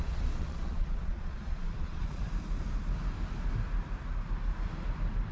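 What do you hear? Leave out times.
Wind buffeting the microphone in a steady low rumble, with surf breaking on the beach, swelling briefly a few times.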